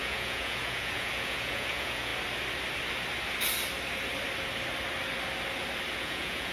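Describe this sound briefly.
Steady industrial machinery noise from a retort basket conveyor line: a dense hiss with a faint steady hum.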